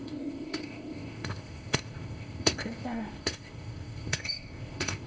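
Metal spoon and fork scraping and clinking against a ceramic plate of rice, with about eight sharp clinks spread through. A voice hums a held note in the first second and a half and a short rising hum about three seconds in.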